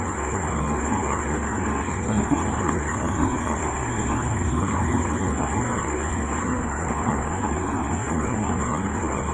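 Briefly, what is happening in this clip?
Diesel engine of a heavy road-construction machine running steadily.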